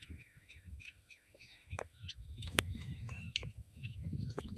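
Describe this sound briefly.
Small birds chirping, many short calls overlapping, over an uneven low rumble of wind on the microphone.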